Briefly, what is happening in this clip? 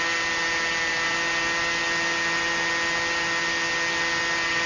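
Model-aircraft two-stroke glow engine of .40 to .46 size, turning an 11x6 propeller on a test stand at a steady high pitch near 10,300 RPM, its peak on this prop.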